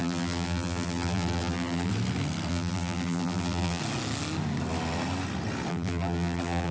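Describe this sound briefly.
Several four-cylinder demolition derby cars running and revving at once, their engine notes rising and falling over one another, with the occasional crunch of cars ramming each other.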